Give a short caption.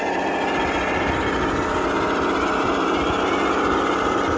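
Traxxas TRX-4 High Trail RC truck's electric motor and gearbox whining steadily as it drives under the load of a trailer.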